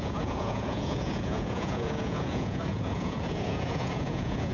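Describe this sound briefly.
A long freight train of tank wagons rolling past at close range: a steady, unbroken rumble of steel wheels on the rails.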